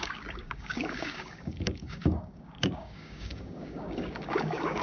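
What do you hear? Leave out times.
Kayak paddling: a double-bladed paddle dipping and pulling through calm water.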